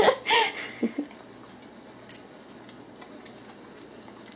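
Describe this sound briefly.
A dog licking peanut butter off a tile floor: soft, wet licking and smacking in short spells.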